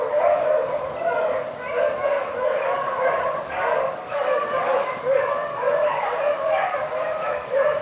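A pack of beagles baying on a rabbit's trail, many hound voices overlapping without pause.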